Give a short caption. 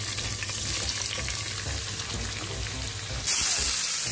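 Whole spices crackling faintly in hot oil in a pressure cooker.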